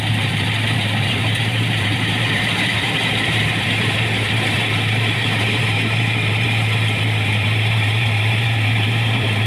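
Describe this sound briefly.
New Holland 1545 combine harvesters running under load while harvesting rice: a loud, steady engine drone with a strong low hum and dense mechanical noise from the machine.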